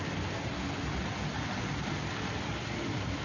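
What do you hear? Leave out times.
Märklin H0 model trains running on metal track.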